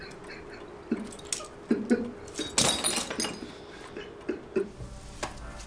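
A man crying: broken sobs and sharp gasping breaths, with a loud outburst about three seconds in. About five seconds in this gives way to a steady low hum.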